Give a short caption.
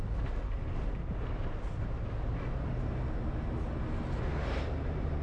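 Bus engine running and road noise heard from inside the moving bus, with the engine's tone shifting up and down as it changes speed.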